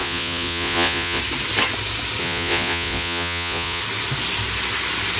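Vegetables sizzling as they fry in hot ghee in a pressure cooker, a steady hiss with light clicks about once a second as baby corn and potato pieces are dropped in and stirred.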